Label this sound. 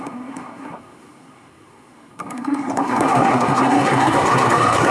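sewing machine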